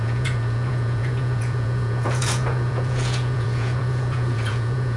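A steady low hum under faint, scattered clicks and taps of people eating at a table, with the clearest tap about two seconds in.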